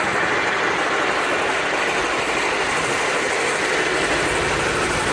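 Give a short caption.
A train running along the track close by, a steady rumbling noise of wheels on rail.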